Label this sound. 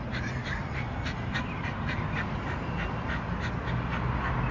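dog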